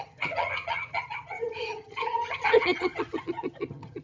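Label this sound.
laughter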